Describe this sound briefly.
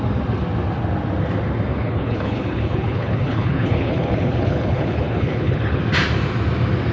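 Steady low rumble of vehicle engines.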